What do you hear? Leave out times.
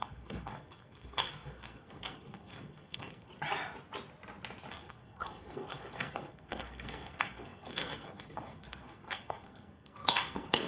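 Close-up eating sounds: chewing and lip smacks from two people eating rice by hand, heard as irregular soft clicks and smacks, a few of them louder.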